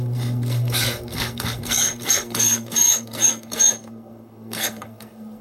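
Corded electric drill driving screws: the motor runs steadily for about two seconds, then comes in about six short bursts as the trigger is feathered to snug the screw, with one more burst near the end.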